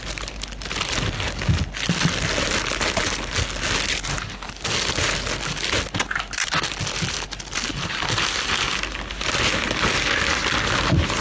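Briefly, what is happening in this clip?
Thin plastic crinkling and rustling as a pair of shoes is wrapped in a clear plastic bag and put into a plastic courier satchel, with scattered sharp crackles.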